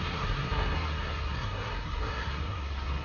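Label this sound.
motor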